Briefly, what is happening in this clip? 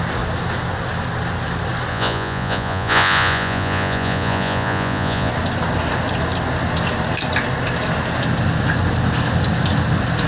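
Chicken deep-frying in oil, a steady sizzle over a constant low hum, with a few sharp clicks.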